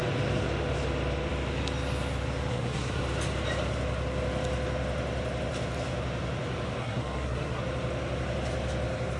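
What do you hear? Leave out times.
Interior running noise of a Limited Express Nanki diesel railcar, heard from inside the passenger cabin.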